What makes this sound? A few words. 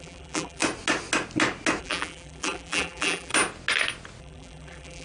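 hammer on anvil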